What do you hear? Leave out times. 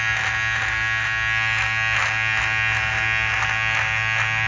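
Rechargeable electric beard trimmer running steadily, a constant buzz, as its blades cut through beard and moustache stubble.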